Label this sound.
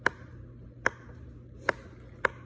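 pop-it toy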